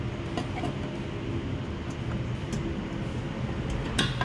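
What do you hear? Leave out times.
Scattered light metallic clinks and taps of tools and parts being handled while a fuel tank is fitted to a scooter, over a steady mechanical hum.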